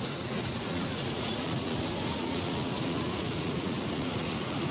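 Dragon train kiddie coaster running along its steel rail track: a steady rolling rumble with a thin, high, steady whine over it.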